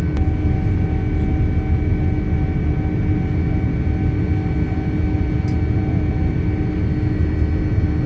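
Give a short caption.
Steady cabin noise of a Boeing 787 Dreamliner climbing after take-off.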